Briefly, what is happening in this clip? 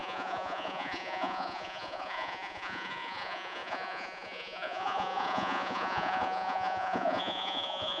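Basketball dribbled on a hardwood gym floor during a game, with players' and spectators' voices mixed in.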